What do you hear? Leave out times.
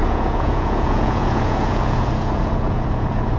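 Engine of a handlebar-steered off-road vehicle running steadily as it rides a rough gravel track, its low hum shifting slightly in pitch now and then, under a continuous rushing noise of wind and travel.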